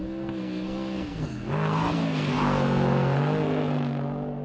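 Desert-racing trophy truck running hard at high revs over dirt. The engine pitch dips about a second in, then the truck gets louder with a rush of tyre and dirt noise, fading toward the end.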